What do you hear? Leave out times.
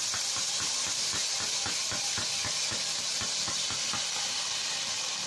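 Blended tomato and guajillo-chile purée poured through a strainer into a hot pot, sizzling and hissing steadily as it hits the heat, the sizzle slowly dying down.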